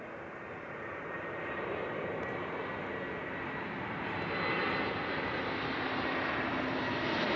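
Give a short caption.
Airbus A320-214's CFM56 jet engines at approach power as the airliner flies low past on final.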